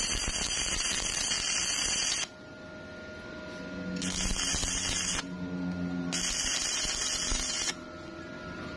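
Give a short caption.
Stick-welding arc from a 2.0 mm E6013 electrode at 100 amps laying a fillet weld on a steel T-joint.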